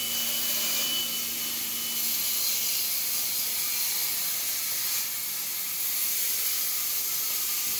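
Compressed-air spray gun hissing steadily as it sprays enamel undercoat onto a wooden table.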